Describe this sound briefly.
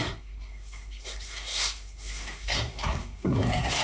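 Plastic clothes hangers and a wardrobe door being handled: a string of separate knocks and clatters.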